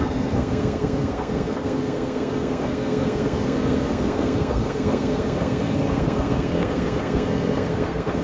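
Motorboat underway at speed: a steady engine drone with wind buffeting the microphone.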